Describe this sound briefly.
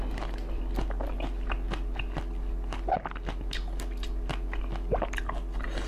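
Close-miked person biting and chewing a crunchy pink food, with many crisp crunches and wet mouth sounds coming in irregular clusters. A steady low hum runs underneath.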